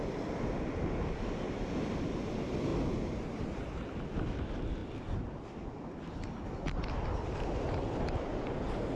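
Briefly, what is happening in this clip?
Ocean surf washing onto the beach, with wind blowing across the microphone: a loud, steady noise that swells and eases.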